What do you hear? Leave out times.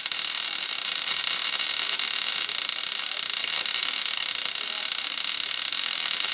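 Wire-feed (MIG-style) welder laying a continuous bead on a steel axle tube, a steady crackling hiss of the arc that runs without a break.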